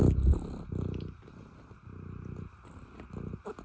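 Domestic cat purring close to the microphone, the purr coming in pulsing bouts that swell and fade with its breathing, loudest just after the start. A few light clicks near the end.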